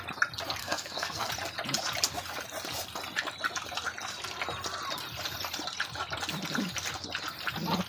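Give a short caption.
Many dogs and puppies lapping and slurping watery rice feed from a shared trough: a dense, continuous stream of wet licking and smacking sounds.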